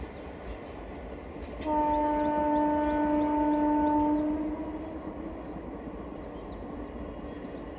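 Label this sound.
train horn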